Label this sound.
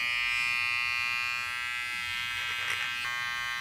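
hair clippers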